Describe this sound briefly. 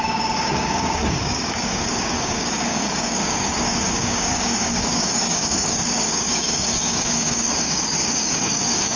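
N700A-series Shinkansen train braking into a station, its brakes squealing with a steady high-pitched note over the rolling rumble.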